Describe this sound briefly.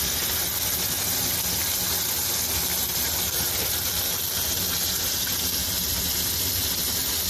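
Steady cooking hiss from a stovetop pan of fried noodles next to a saucepan of boiling water.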